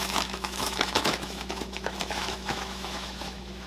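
Yellow padded paper mailer envelope being pulled open and handled, its paper crinkling and crackling in quick irregular bursts. The crinkling thins out and gets quieter near the end.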